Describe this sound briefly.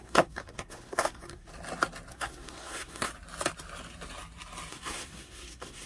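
Plastic and cardboard toy packaging crinkling and tearing as it is opened by hand, with irregular sharp crackles and snaps.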